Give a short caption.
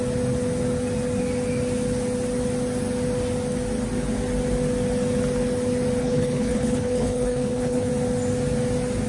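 Workshop machinery running steadily.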